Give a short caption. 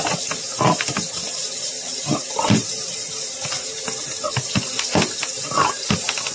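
Handheld manual can opener being cranked around a steel can.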